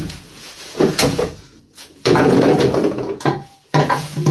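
Empty bottles clattering against each other and a plastic bin bag rustling as bottles are cleared off a cupboard shelf into the bag, in short bursts that start and stop abruptly.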